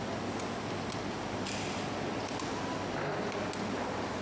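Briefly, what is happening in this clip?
Chess pieces being set down on the board and the chess clock's buttons being pressed in quick, irregular succession: about ten sharp clicks and knocks over a steady room noise.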